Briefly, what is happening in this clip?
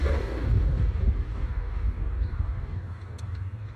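Saab 9-5 driven slowly over a bad, uneven road, heard from inside the cabin.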